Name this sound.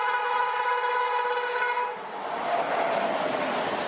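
passenger train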